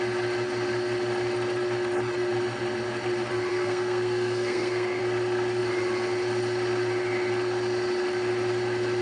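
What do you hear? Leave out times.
Belt-driven horizontal cutting frame on a rose engine lathe, its spinning cutter taking light cuts in the side of a wooden cylinder: a steady mechanical hum and whine.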